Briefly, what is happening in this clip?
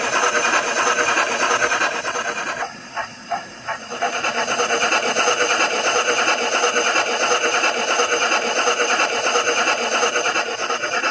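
Digitrains sound decoder in a Hornby A4 Kingfisher model locomotive, playing steam sounds through its small speaker.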